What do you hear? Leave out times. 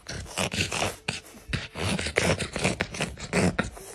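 A puppy chewing and gnawing a hard plastic zebra toy.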